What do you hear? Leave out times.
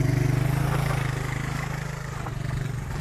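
A steady low engine drone.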